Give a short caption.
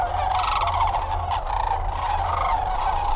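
A large flock of cranes calling: many overlapping bugling calls at once, a continuous chorus at a steady level.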